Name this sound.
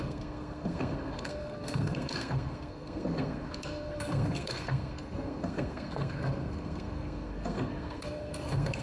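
stamping press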